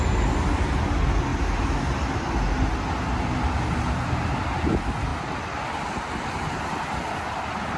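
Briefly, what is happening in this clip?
Steady road traffic on a busy multi-lane highway.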